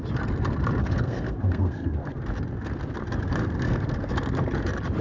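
Mountain bike rolling fast down a rough dirt trail: tyre noise over dirt and stones with a constant clatter of knocks and rattles from the bike.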